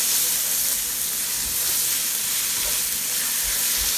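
Sliced onions and ground spice powders sizzling in hot oil in a non-stick pan, stirred steadily with a wooden spatula, with a few soft knocks of the spatula against the pan. The powders are being fried into the sautéed onions to build the masala.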